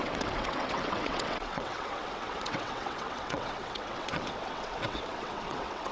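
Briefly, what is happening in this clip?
Steady rushing water.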